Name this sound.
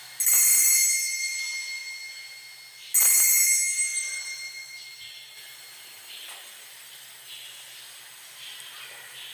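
altar bell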